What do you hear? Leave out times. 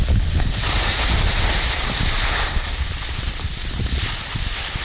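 Wind buffeting a moving camera's microphone, with a steady hiss of skis sliding over packed snow.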